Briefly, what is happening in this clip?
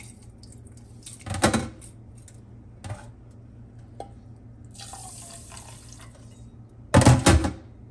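Water sloshing and trickling as millet (samai) is swirled by hand in a small steel saucepan and scooped and poured between it and a steel bowl to settle out the stones.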